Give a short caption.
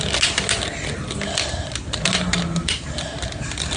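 Plastic snake-cube puzzles being twisted and handled: irregular light clicks and taps as the segments turn and knock together.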